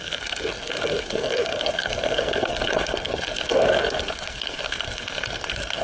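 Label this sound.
underwater water noise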